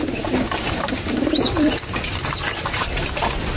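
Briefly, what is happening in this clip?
Racing pigeons cooing in a loft, low rolling coos several times over.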